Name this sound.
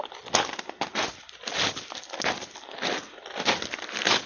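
footsteps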